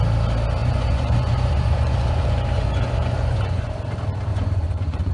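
Vehicle engine running steadily, then about three and a half seconds in settling to a slightly quieter, evenly pulsing idle.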